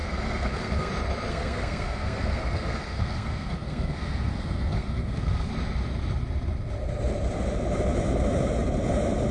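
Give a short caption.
Onboard sound of a motorcycle riding at speed: wind rushing over the camera microphone over the engine's running.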